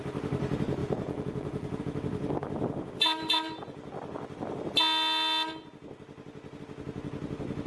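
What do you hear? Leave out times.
Yamaha R3 sport bike's parallel-twin engine idling, with a newly fitted Wolo electric air horn sounded as a test.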